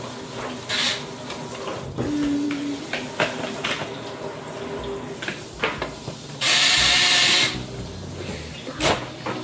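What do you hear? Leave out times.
Plastic clicks and knocks from a toy car-wash playset being handled.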